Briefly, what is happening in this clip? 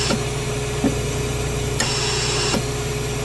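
Repeating mechanical sound over a steady low hum.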